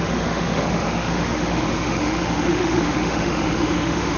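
Steady hum and rush of an RV's rooftop air conditioner running.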